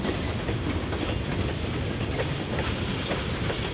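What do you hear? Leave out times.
Freight train cars rolling past: a steady rumble of steel wheels on rail, with clicks as the wheels cross rail joints.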